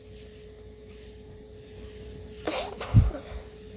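A single sneeze close to the microphone about three seconds in: a short hissing burst, then a low thump, over a faint steady hum.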